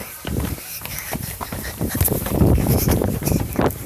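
Rubbing, clicks and low thumps of a phone being carried by hand while its holder walks: scattered knocks at first, then louder rumbling handling noise from about halfway through.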